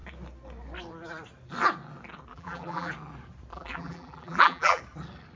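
Dog play-growling at something moving under a duvet, broken by three short, sharp barks, one about one and a half seconds in and two close together near the end.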